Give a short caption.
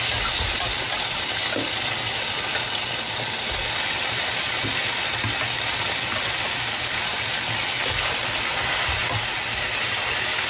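Raw chicken wings sizzling as they are laid into a hot stainless steel frying pan.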